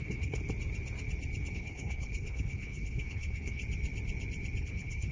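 Crickets chirping in a steady chorus: a high ringing trill with a rapid, even pulse, over a low background rumble.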